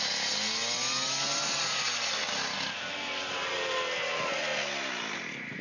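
Two-stroke concrete cut-off saw running with its engine pitch rising and falling under a loud hiss. The hiss drops away about five seconds in and the engine slows.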